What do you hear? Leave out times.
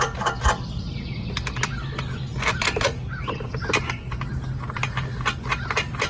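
Scattered light clicks and taps of small metal flange nuts and the plastic recoil starter cover being handled as the cover is set onto its mounting studs on a Honda GCV160 engine. A faint, steady low hum runs underneath.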